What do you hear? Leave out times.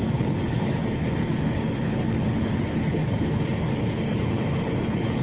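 Cabin noise of an Airbus A319 on approach, heard from a window seat beside the engine.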